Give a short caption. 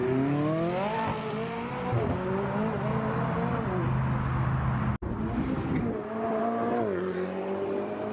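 A McLaren 600LT's twin-turbo V8 accelerating hard as it pulls away.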